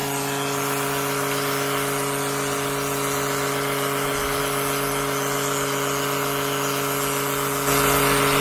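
Small electric oil extraction pump running steadily with a constant hum, sucking the engine oil out and discharging it through a hose into a plastic canister. It gets a little louder about seven and a half seconds in.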